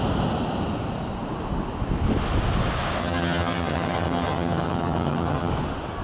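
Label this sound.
ocean waves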